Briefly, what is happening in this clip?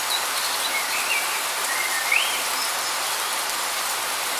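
Steady rain falling, an even hiss, with a few short bird chirps now and then.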